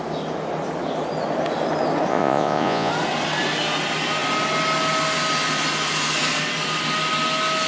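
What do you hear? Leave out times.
A machine's steady hum over a noisy rush.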